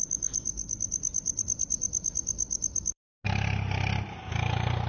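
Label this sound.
tractor engine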